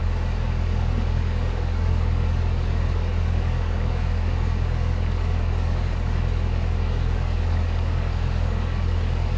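A narrowboat's inboard diesel engine running steadily while cruising, a low even hum.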